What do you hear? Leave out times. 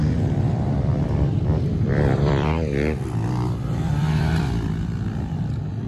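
Small pit bike engines running and revving, the pitch rising and falling several times as the bikes are ridden and jumped.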